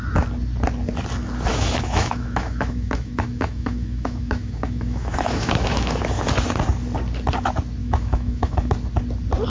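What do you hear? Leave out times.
Fingers tapping and scratching a cardboard box of adhesive bandages: many sharp taps, often in quick runs, with a few longer scraping stretches.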